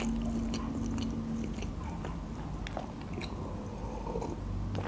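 Soft mouth sounds of eating close to the microphone: scattered small chewing clicks, with a low steady hum over the first second and a half. Near the end come sips and swallows from a glass.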